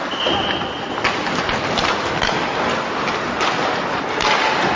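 Ice hockey players skating hard in a speed race, skate blades scraping the ice, with several sharp clicks of sticks and pucks. A short steady high tone sounds about half a second in.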